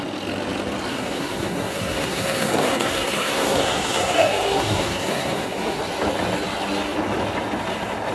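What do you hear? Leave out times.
A 00 gauge model train running over the layout's track: a continuous whirr of the small electric motor and the wheels on the rails over a steady hum.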